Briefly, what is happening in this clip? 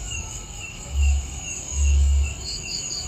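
Insects chirring steadily in a high chorus.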